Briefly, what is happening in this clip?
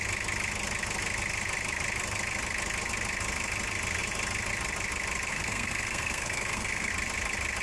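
Toyota 2L four-cylinder diesel engine idling steadily with its diesel clatter, heard from inside the van's cab. It is running warm at normal temperature after a top overhaul with a replacement cylinder head.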